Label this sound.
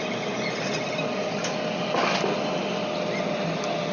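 crack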